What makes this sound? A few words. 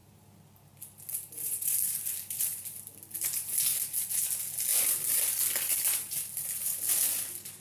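sponge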